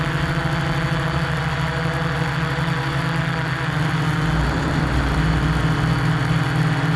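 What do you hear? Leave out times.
Quadcopter's electric motors and propellers running with a steady, loud hum and whine while it hovers holding position, picked up close by its onboard camera.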